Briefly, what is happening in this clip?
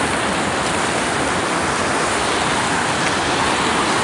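Water rushing steadily down a shallow cascade over rock slabs, an even, continuous rush with no breaks.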